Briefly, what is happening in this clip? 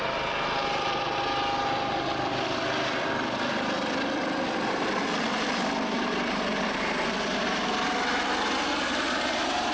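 Eurocopter AS365 N3+ Dauphin helicopter in flight: turbine and rotor noise with the steady whine of its fenestron tail rotor.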